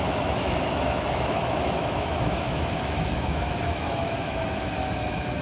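SMRT CT251 metro train running, heard from inside the carriage as it slows into a station. A steady rumble carries a motor whine that sinks gently in pitch toward the end as the train brakes.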